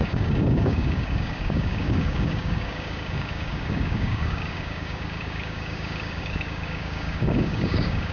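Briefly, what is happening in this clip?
A steady low engine hum.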